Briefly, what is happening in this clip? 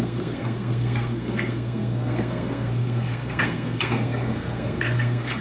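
Table knife spreading strawberry jam on bread on a plate: faint scrapes and light ticks.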